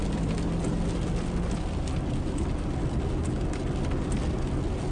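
Steady road and engine rumble heard inside a car's cabin while driving on a wet road, with scattered sharp ticks of raindrops striking the windshield.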